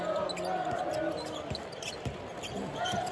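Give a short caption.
A basketball bouncing on the court during live play, a scatter of short knocks, under indistinct voices and shouts in a large arena.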